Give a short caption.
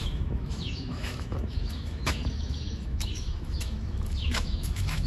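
Small birds chirping repeatedly, short high chirps that slide downward, coming thick and fast through most of the stretch. A low rumble runs underneath, and there are a few sharp clicks.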